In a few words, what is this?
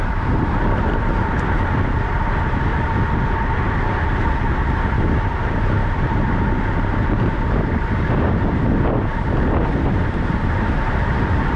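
wind noise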